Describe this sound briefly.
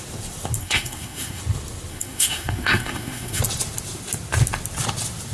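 Everyday Witch Tarot deck being shuffled by hand: irregular soft clicks and snaps of the cards, a few louder ones scattered through.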